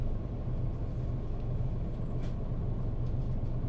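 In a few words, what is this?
bus engine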